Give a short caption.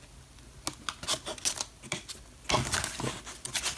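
Paper pages of a small booklet being flipped and handled in the hands: a run of light rustles and taps.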